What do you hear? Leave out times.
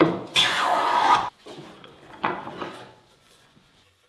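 Hand tool scraping across a wooden seat blank in quick repeated strokes.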